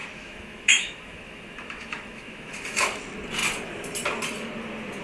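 A handful of light clicks and clinks, about six spread over several seconds, over a faint steady background.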